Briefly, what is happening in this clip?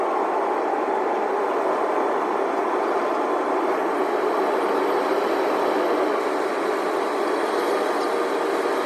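Jet airliner cabin noise on the landing approach, a steady rushing hum.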